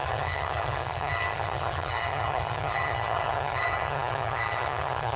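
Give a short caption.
Sound-equipped HO scale model locomotives running together on a layout: a steady mix of their speaker-made engine and steam sounds and the wheels rolling on the track.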